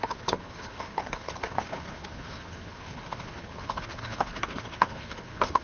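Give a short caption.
Light metallic clicks and taps of a screwdriver working screws through the mounting holes of a cast-iron stapler base into its wooden board.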